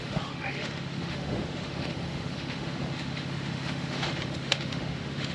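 Subaru's engine running steadily while the stuck car is coaxed over rocks on a dirt track, with wind buffeting the microphone.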